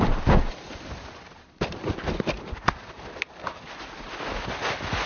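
Boots crunching through deep snow in a few loud steps at the start. After a sudden break, conifer boughs rustle and snap as they are handled, with several sharp cracks and rustling that builds near the end.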